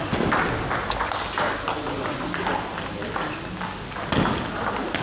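Table tennis ball clicking sharply off the bats and table during serve and rally, several separate strikes with the loudest about four seconds in, ringing briefly in a large hall.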